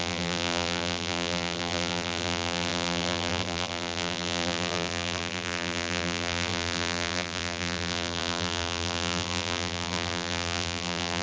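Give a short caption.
Rain on the car and tyres on a wet road, heard from inside a moving car as a steady hiss.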